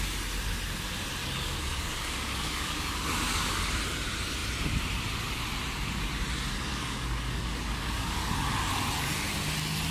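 Road traffic on a wet road: a double-decker bus and then cars passing close by, with tyres hissing on the wet surface over a low engine rumble.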